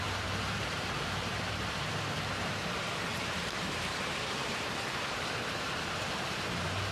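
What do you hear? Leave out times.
Steady outdoor background noise: an even hiss with a faint low hum that comes and goes.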